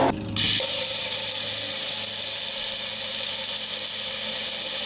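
A kitchen tap running, a steady stream of water splashing into a stainless steel sink. Just before it, a freeze dryer's steady hum cuts off abruptly right at the start.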